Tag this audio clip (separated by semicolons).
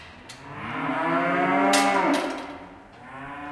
2020; Cows; Farm; Jylland; Metalic; Stable